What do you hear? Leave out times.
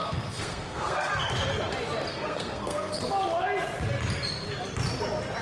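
Basketball bouncing on a hardwood gym floor during play, with voices of players and spectators echoing through a large hall.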